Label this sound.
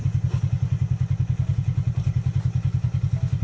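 UTV engine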